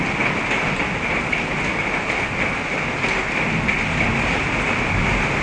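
Steady, heavy rain: an even hiss dense with the patter of drops striking a surface.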